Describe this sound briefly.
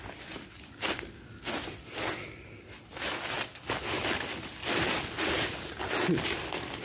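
Footsteps on dry fallen leaves and rocky ground: an irregular series of steps.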